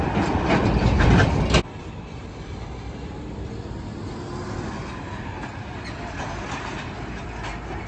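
Road traffic with heavy trucks: a container-hauling tractor-trailer passes close with a loud, low rumble that cuts off sharply about one and a half seconds in. After that comes a steadier, quieter hum of passing cars and trucks.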